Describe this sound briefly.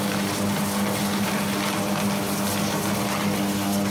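Electric arc furnace arcing on UHP graphite electrodes.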